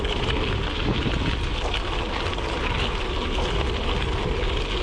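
Gravel bike rolling over a gravel road, its tyres crunching steadily, with wind rumbling on the microphone.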